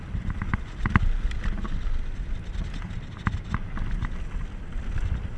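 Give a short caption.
Mountain bike riding fast down a dirt trail: wind rumble on the microphone and tyre noise over the dirt.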